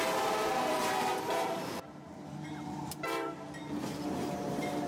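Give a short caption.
Locomotive air horns sounding their chord in a string of short spliced clips that cut off abruptly.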